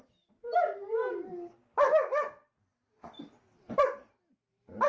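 Adult German Shepherd whining and yipping: a run of about five short, high calls that bend up and down in pitch, the longest just under a second in.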